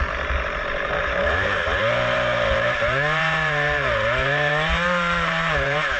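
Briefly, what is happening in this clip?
Two-stroke chainsaw cutting through a pine trunk, its engine pitch repeatedly sagging and climbing as the chain loads up in the wood.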